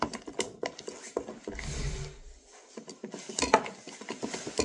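Clicking and clattering of a utensil against a bowl as slime ingredients are stirred, with a brief low rumble about one and a half seconds in.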